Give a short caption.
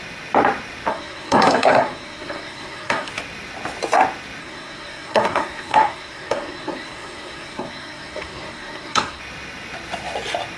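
Laboratory calorimeter cups, a metal inner cup and plastic outer cups, being picked up, nested and set down on a table, with a lid fitted: irregular clinks and knocks.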